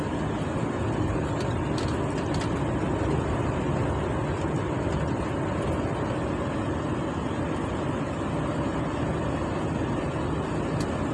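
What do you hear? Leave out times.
Truck engine drone and road noise heard inside the cab while driving along at a steady speed.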